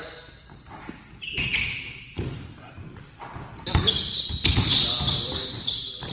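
Basketball bouncing on a hardwood gym floor, several separate thuds, echoing in a large hall, with voices in the background.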